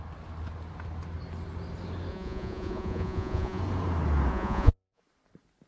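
A car on the move: engine and road noise with a heavy low rumble, growing steadily louder as it gathers speed. It cuts off suddenly about four and a half seconds in, leaving near silence with a few faint clicks.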